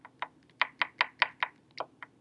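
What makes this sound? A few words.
tapping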